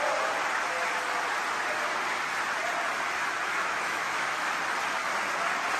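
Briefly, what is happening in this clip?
Large concert audience applauding steadily and without letting up, with a few brief calls rising above the clapping.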